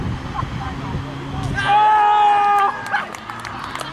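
One long, loud shout of a cheer lasting about a second as a goal goes in, followed by scattered claps.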